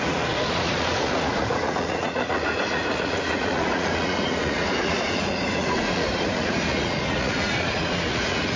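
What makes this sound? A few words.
freight train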